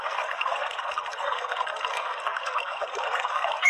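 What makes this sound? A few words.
leafbird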